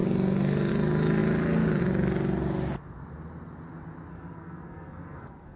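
Detroit Diesel 8V71 two-stroke V8 diesel with its blower, idling steadily. The sound cuts off abruptly a little past two and a half seconds in, leaving a much fainter steady rumble.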